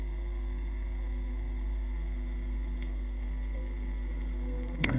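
Steady electrical mains hum under the recording, with a faint tick about three seconds in and one sharp click near the end.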